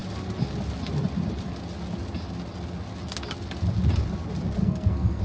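Audi Q4 e-tron electric car driving on a wet road in rain: steady tyre hiss and low road rumble with rain on the car, growing louder about three and a half seconds in.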